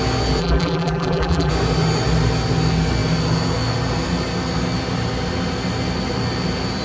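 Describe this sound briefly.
1999 Viper 950 CNC vertical mill running, its spindle giving a steady high whine.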